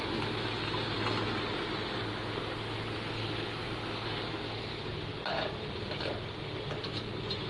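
Chopped ridge gourd tipped from a steel colander into a pressure cooker of frying masala, over a steady sizzling hiss. A few light metallic clinks from the colander come about five and a half to seven and a half seconds in.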